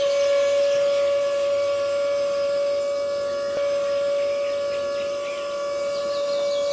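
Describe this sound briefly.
Small DC motor on a DIY model tractor rig running with a steady high whine.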